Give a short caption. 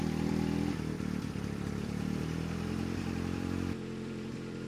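1989 Honda CRX Si's 1.6-litre four-cylinder engine running as the car pulls in.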